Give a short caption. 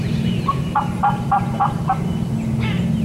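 Turkey calling.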